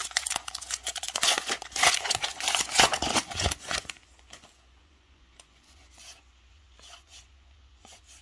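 A Topps Heritage baseball card pack wrapper being torn open and crinkled for about four and a half seconds. After that it goes nearly quiet apart from a few faint clicks.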